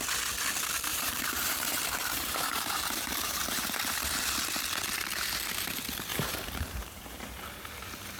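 Ice skate blades scraping and crunching over a rough, icy, snow-crusted road, a gritty run of scratches that stops about seven seconds in.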